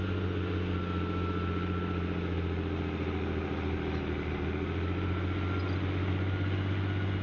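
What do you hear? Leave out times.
Massey Ferguson 6499 tractor's diesel engine working hard under load as it pulls a weight sledge.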